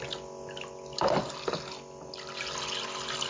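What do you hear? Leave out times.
Water running from a battery-powered toy sink faucet into its plastic basin over the steady hum of the sink's small pump.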